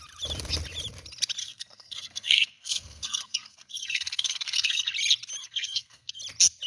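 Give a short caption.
Budgerigar chick begging with rapid, high-pitched chirps while the hen feeds it beak to beak.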